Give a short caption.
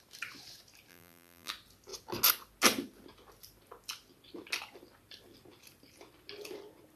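Close-up mouth sounds of a man eating cooked meat by hand: irregular chewing and biting, with short sharp sounds scattered throughout and a few louder clusters of bites.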